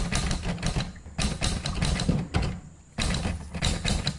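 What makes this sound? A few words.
dry grass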